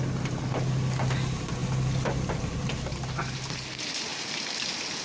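Inside a car: a steady low engine hum and rumble with scattered sharp taps of rain. About four seconds in it switches to the steady hiss of heavy rain falling on a wet paved yard.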